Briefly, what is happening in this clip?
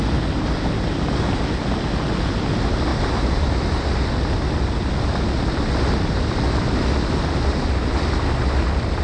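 Steady low rumble with wind buffeting the microphone: the road and wind noise of a moving vehicle.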